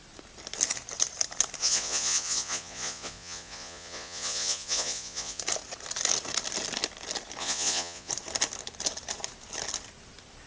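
Small clear plastic parts bag crinkling as it is handled and opened, in quick irregular crackles starting about half a second in.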